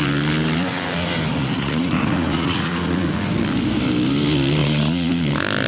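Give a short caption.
Four-stroke motocross bikes revving hard. The engine pitch climbs and drops again and again as the riders accelerate, shift and back off.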